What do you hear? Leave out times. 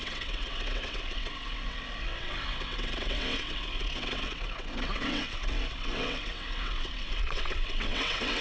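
Dirt bike engine being ridden hard, revving up and down continually with the throttle and gear changes.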